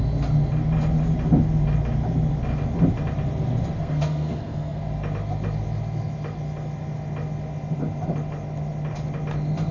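Battery-electric city bus driving, heard from inside: a steady low drive hum with road noise, rattles and a few short knocks, easing off a little just past the middle.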